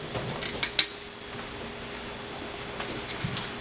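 Meeting-room background noise with a faint steady hum. Two sharp clicks come close together about a second in, and a few fainter ticks come later.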